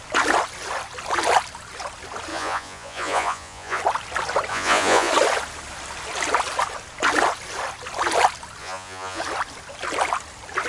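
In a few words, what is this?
water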